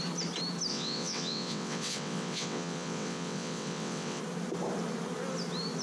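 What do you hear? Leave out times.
Honeybees buzzing steadily around an open hive.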